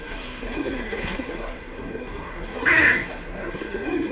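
Lahori pigeons cooing: low, wavering coos, with one short, louder, higher-pitched bird call about three seconds in.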